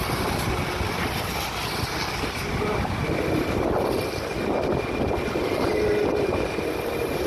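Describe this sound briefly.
Wind buffeting the microphone of a moving scooter, with the scooter's engine running underneath. The rush swells louder a few times.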